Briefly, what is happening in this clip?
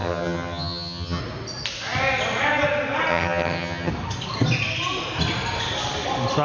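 A basketball bouncing on a hardwood gym floor amid players' and spectators' voices and calls, echoing in a large gymnasium.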